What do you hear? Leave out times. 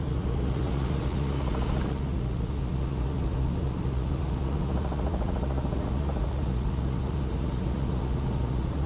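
Helicopter in flight: a steady drone of rotor and engine with a constant low hum.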